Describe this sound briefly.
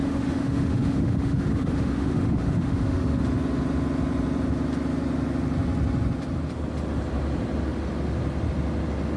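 A barge's inboard engine running steadily on the canal, a low hum.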